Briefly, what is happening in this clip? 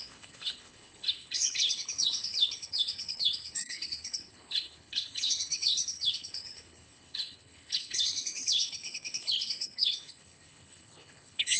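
Forest birds singing: bursts of high chirps.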